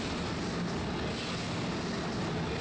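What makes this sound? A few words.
diesel engine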